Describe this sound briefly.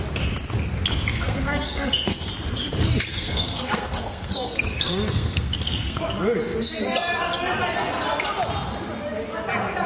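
Basketball bouncing on a wooden gym floor during play, with players' voices calling out, echoing in a large gymnasium hall.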